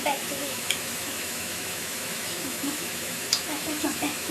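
Water running steadily from a sink tap, an even rushing hiss.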